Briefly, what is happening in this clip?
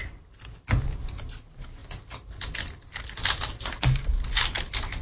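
Panini Prism basketball trading-card pack wrappers being torn open and crinkled in the hands.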